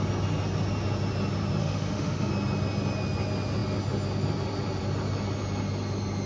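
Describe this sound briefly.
Hotpoint WMA64 washing machine's new drive motor turning the drum in a wash tumble.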